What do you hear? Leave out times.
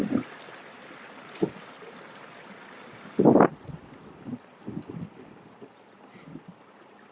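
Water lapping and gurgling against a moving kayak's hull, with wind buffeting the microphone. A few low knocks and bumps come through.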